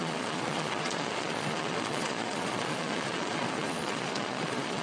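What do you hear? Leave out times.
Heavy rain pouring down on a car, heard from inside the cabin: a steady dense hiss with scattered sharper drop hits.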